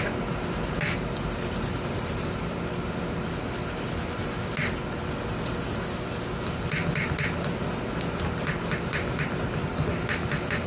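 Wax crayon colouring on paper laid on a table: three sharp isolated ticks, then from about halfway through a run of short scratchy strokes at about three a second, with quiet between.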